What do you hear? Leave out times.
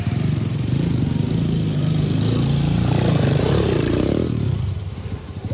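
125cc dirt bike's single-cylinder engine running and being revved, its pitch rising and falling several times.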